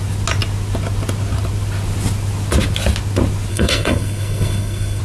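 A few small plastic clicks from handling test gear: a transistor fitted into an LCR-T7 component tester and its push button pressed, the loudest cluster of clicks about three and a half seconds in. A steady low hum runs underneath.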